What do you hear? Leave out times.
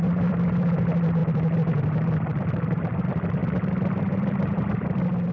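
Racing kart engine running at high revs.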